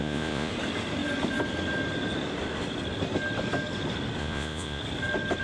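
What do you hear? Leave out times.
Double-stack container well cars of a freight train rolling past: a loud, steady rumble of steel wheels on the rails.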